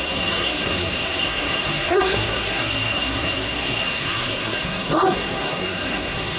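Husky-type dog giving two short barks, about three seconds apart, over a steady low hum.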